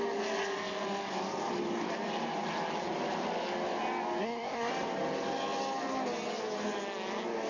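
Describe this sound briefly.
Several Pro Stock race car engines running hard around a short oval. Their pitch rises and falls over one another as the cars accelerate down the straights and ease off into the turns.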